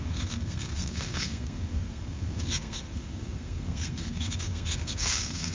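Pencil writing on paper: short, faint scratchy strokes, growing busier and louder near the end, over a low steady hum.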